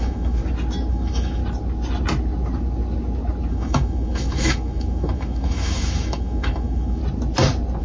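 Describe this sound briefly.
Scattered light clicks and knocks of plastic and metal as the opened boombox's chassis and circuit board are handled and a long screwdriver works at a stuck screw.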